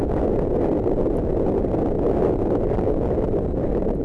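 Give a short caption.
Wind buffeting a helmet camera's microphone as the horse gallops: a steady, low rushing noise with no let-up.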